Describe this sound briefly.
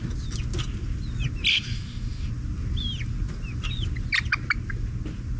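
Young pullets, Barred Plymouth Rocks, Ameraucanas and ISA Browns about eight weeks old, peeping: a long run of short, high, falling cheeps.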